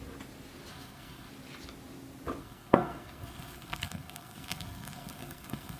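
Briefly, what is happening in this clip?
Kitchen handling sounds while baking: scattered light clicks and rustles.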